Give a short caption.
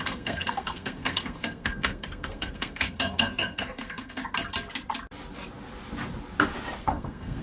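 Kitchen clatter: utensils, dishes and pans clinking and knocking.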